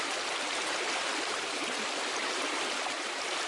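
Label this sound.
running water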